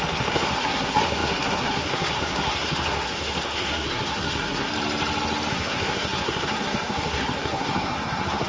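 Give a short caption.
Honda Little Cub 50's 49 cc four-stroke single-cylinder engine idling steadily.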